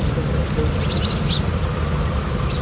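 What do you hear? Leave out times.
A steady low buzz throughout.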